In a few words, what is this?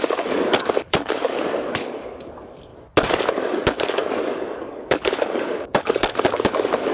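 gunfire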